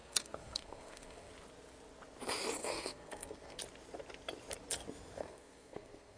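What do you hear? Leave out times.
Close-miked chewing of a chicken parm sandwich on soft toasted garlic bread, with wet mouth clicks and small crunches scattered throughout.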